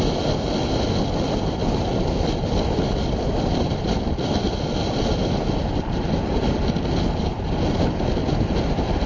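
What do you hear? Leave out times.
Steady wind rush buffeting the microphone of a camera on a moving road bike, with a few faint clicks.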